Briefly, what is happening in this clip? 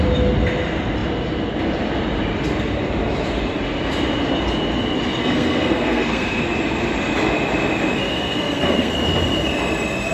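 New York City Subway R160 train running through the station: a steady rumble of wheels on the rails, with high held tones that shift up and down in pitch.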